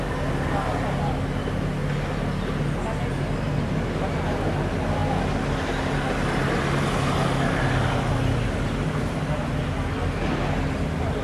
Fengshan Station - Construction noise
Square in front of the station, Sony Hi-MD MZ-RH1, Rode NT4
高雄市 (Kaohsiung City), 中華民國, 25 February 2012, ~14:00